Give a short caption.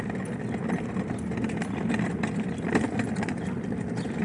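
Wheels of a husky-drawn cart rumbling and rattling steadily over asphalt.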